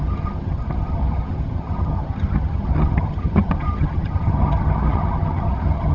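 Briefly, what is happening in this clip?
Wind rumbling on a GoPro microphone as a bicycle rolls along a paved path, with steady tyre and riding noise and a few sharp clicks.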